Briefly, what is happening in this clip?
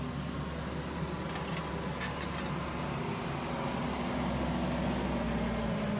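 Bobcat skid steer's diesel engine running as it drives a Harley rake soil conditioner over the dirt, growing louder as it comes closer.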